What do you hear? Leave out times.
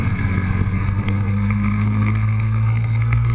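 Road vehicle driving with engine and road noise, the engine note dipping and rising several times as the speed changes.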